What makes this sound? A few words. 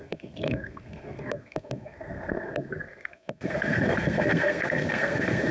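water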